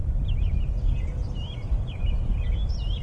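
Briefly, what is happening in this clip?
Songbirds chirping and singing over and over, over a steady low rumble.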